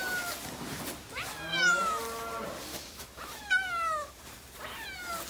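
Stray cat meowing repeatedly, four meows that each fall in pitch, the second one longer and drawn out.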